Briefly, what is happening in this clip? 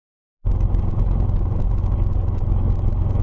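Silence.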